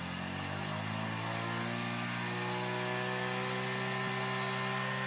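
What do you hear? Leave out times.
Hero Splendor's single-cylinder four-stroke engine, just started.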